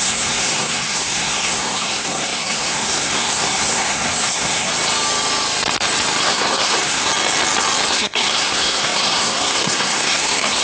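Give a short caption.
A few scattered knocks and clunks.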